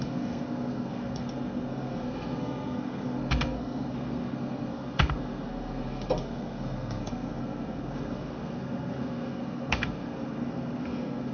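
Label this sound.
computer keyboard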